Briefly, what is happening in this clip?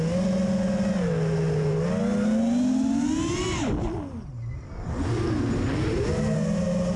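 FPV quadcopter's brushless motors and propellers whining, the pitch rising and falling constantly with the throttle.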